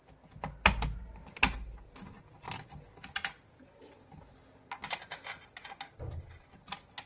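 Irregular clicks and taps from an electric iron's plastic handle and metal body being handled during reassembly, with two louder knocks about a second and one and a half seconds in.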